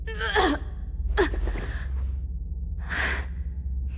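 A young woman's breathy gasps and sighs as she comes round, three in all. The first is a short voiced moan that wavers and falls in pitch, all over a low steady hum.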